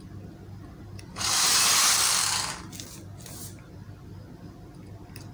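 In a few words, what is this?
toy RC car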